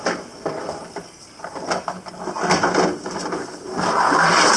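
Plastic toy fire truck knocked and clacked against a plastic slide a few times, then rolling down the slide with a sustained rattling rumble of its wheels from about four seconds in.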